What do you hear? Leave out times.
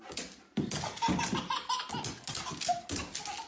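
A toddler laughing in short repeated bursts, over a clatter of sharp clicks and thumps from a dog's claws and paws scrabbling on a tile floor.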